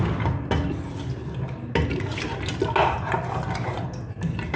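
Wooden spoon stirring and scraping mutton around an aluminium pressure cooker pot, knocking against the pot now and then, with the clearest scrapes about two and three seconds in.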